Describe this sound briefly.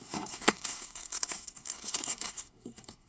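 Small clear plastic zip bag crinkling as fingers work it open.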